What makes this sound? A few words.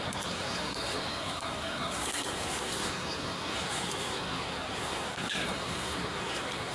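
outdoor ambience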